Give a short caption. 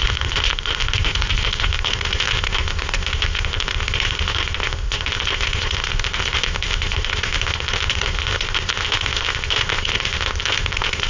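Fast continuous typing on a mechanical keyboard with Cherry Hyperglide Black linear switches, doubleshot Cherry keycaps and a carbon-fibre plate with no foam dampening, a deeper-sounding build.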